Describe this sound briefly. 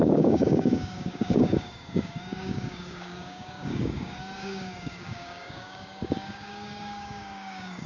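Electric Align T-Rex 150 micro helicopter flying at a distance: a thin motor-and-rotor whine that wavers up and down in pitch as it manoeuvres. Several loud bursts of wind rumble on the microphone come and go over it.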